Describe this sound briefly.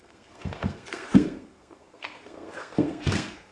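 A Border Collie and a kitten wrestling on a wooden floor.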